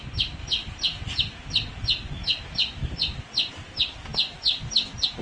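A baby chick peeping without pause: a rapid string of short, high calls, each falling in pitch, about three to four a second.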